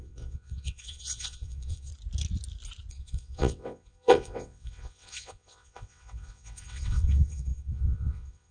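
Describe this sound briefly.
Car keys jangling and rattling, with handling clicks and knocks as someone climbs out of a parked car.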